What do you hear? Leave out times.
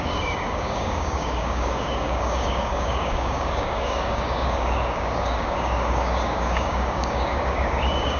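Outdoor woodland ambience: a steady low rumble and hiss with short bird chirps scattered through it, and faint rustling and crackling of dry leaves as wild boar piglets root through the leaf litter.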